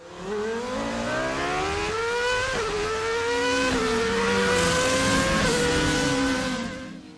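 A car engine accelerating hard through the gears: its pitch climbs, drops back at each of three upshifts, and the sound fades out near the end.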